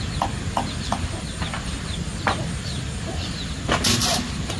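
Knife chopping leafy greens in quick regular strokes, about three a second, thinning out after the first second. Faint high chirps sound in the background, and a short loud rushing noise comes about four seconds in.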